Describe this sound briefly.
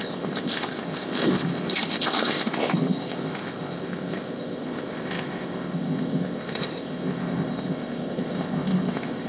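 A hooked crucian carp splashing and thrashing in the water as it is drawn in across a bed of water-chestnut weed.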